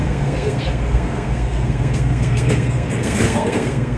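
Steady low hum of commercial kitchen equipment, with a few faint clicks and clatters in the second half.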